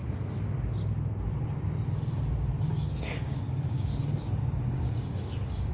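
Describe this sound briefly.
Scattered short bird chirps over a steady low hum.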